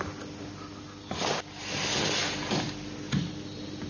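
A few soft clicks and light handling rustle as test leads are handled and a Fluke 179 multimeter's rotary switch is turned on, the clicks spread about a second apart.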